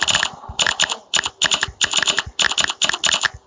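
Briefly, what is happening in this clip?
Typing on a smartphone's on-screen keyboard.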